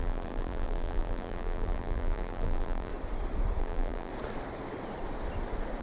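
Shallow mountain river flowing over stones: a steady rush of water, with a low rumble of wind on the microphone near the start.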